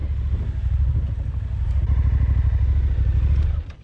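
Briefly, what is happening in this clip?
Motorcycle engine running at low speed with a rapid, pulsing low rumble as the bike is ridden down a rough off-road slope.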